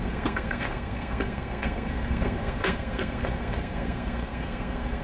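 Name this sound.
clicks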